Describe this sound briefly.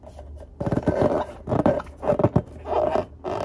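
Hands rubbing and squeezing a filled latex balloon.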